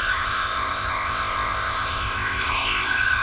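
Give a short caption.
Electric dog grooming clippers running steadily as they trim a puppy's face, a constant electric buzz.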